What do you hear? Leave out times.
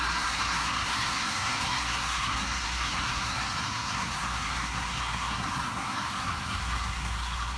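HO-scale model trains running on a layout, with a steady low hum.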